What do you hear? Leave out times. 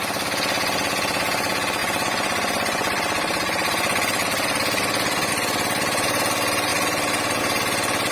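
Engine of a small outrigger fishing boat running steadily while the boat is under way.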